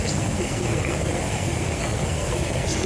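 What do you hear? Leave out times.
Steady river-flow ambience, an even rushing noise, with a few faint short clicks scattered through it.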